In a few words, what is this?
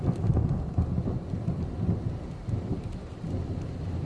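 thunderstorm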